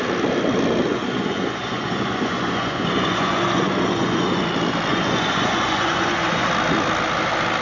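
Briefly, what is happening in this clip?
Kubota M6040SU tractor's diesel engine running steadily under load while it pulls a rotary tiller through wet paddy mud, with a rushing noise of churned mud and water.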